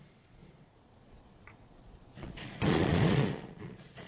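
Mostly quiet, then near the end a loud, brief scraping rustle lasting under a second as the light's wire harness is handled against the wooden workbench.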